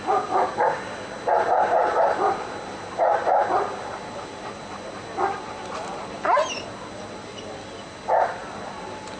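Dog barking in short runs of quick barks several times, with single barks between them.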